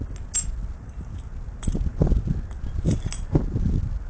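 Broken steel connecting-rod pieces being handled on a concrete floor: a few sharp metallic clinks and duller knocks over a low steady rumble.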